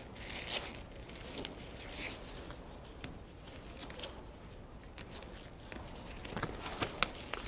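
Gloved hands rustling through leafy greenhouse vines, tugging stems and pulling off tendrils: faint, irregular rustling and tearing with a few sharp clicks, the sharpest a little after six and a half seconds in.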